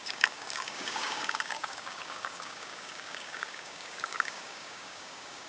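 Water being poured from a metal mug into a small metal cup onto a tea bag: a splashing, gurgling trickle that thins out and stops about four and a half seconds in.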